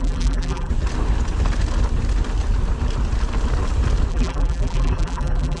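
Wind rushing over the action camera's microphone, with the rolling roar of knobby tyres on dirt and small rattles from a 2023 Ibis Ripmo AF mountain bike riding fast down a straightaway.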